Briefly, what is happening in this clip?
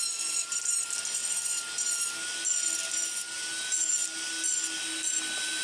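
CNC milling machine's end mill cutting a brass thrust washer from a brass plate: a steady machine whine with cutting noise.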